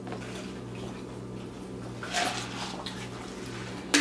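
Close-miked chewing of a mouthful of burger: soft wet mouth sounds and small clicks, a louder wet burst a little past halfway and a sharp smack near the end, over a steady low hum.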